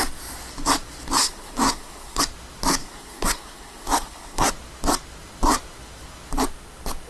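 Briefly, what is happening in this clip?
Pen strokes scratching on paper.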